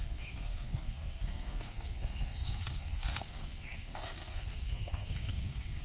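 Insects chirring in a steady high drone, with a second, pulsing note just below it, over a low rumble.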